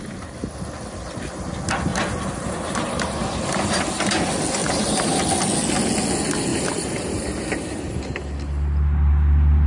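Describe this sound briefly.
Miniature 7¼-inch-gauge train with a wedge plow car rolling along the track, a steady rumble that builds and fades.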